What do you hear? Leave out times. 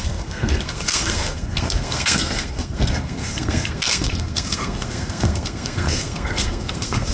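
Footsteps on a wooden boardwalk: irregular crunching and clicking steps over a low rumble.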